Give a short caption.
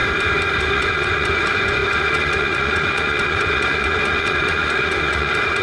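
Vevor diesel air heater running, its combustion and blower fan making a steady hum with a constant high-pitched whine.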